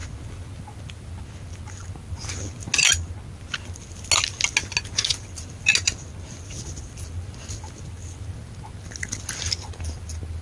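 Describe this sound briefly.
Small dog chewing and licking soft cake with wet smacking.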